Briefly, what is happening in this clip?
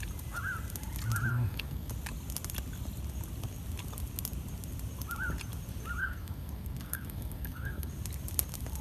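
Wood campfire crackling with sharp pops scattered throughout.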